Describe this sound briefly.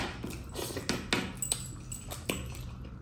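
Close-up eating sounds: wet mouth clicks and chewing as a mutton leg bone is gnawed and sucked, with several louder slurps.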